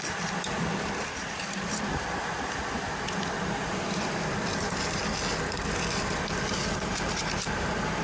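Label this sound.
metal scraping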